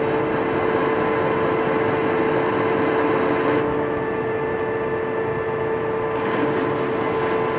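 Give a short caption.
Metal lathe turning down a weld on a hydraulic cylinder rod with a round button insert. A steady running tone from the lathe sits under the hiss of the cut and the flood coolant spray.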